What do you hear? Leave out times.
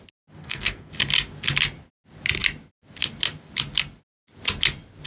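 Georgi stenographic keyboard being typed on in chords.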